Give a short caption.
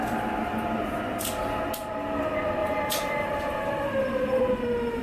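Inside the carriage of a JR East E531-series electric train slowing for a station stop: the traction motors' whine falls steadily in pitch as the train brakes, over the rumble of the running gear.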